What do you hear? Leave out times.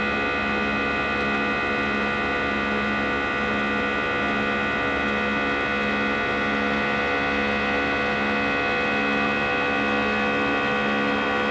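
Airbus A319 jet engines and airflow heard inside the cabin during the climb after takeoff: a loud, steady roar with several constant whining tones on top.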